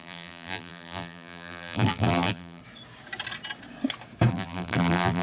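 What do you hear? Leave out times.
Handling noise from a Snap-On timing light being reassembled: irregular clicks and taps of its plastic housing and circuit board.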